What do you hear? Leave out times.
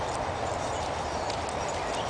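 CO2 cylinder being threaded by hand into an AIRROW arrow launcher: small scattered metal clicks and scrapes over a steady hiss.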